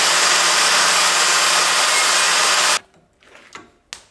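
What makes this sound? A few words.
angle grinder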